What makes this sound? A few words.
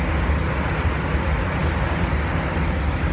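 spray gun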